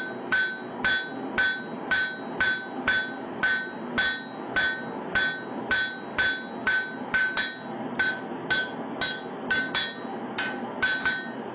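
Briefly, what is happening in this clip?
Hand hammer striking a red-hot katana blade on a steel anvil, forging the blade's bevels.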